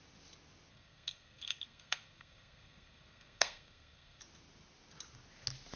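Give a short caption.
Irregular small metallic clicks and taps from an antique verge fusee pocket watch as its hinged movement and bezel are swung and pressed shut in the fingers.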